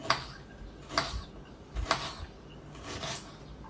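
Blender's plastic lid being pressed and worked down onto its jar, giving four light clicks about a second apart.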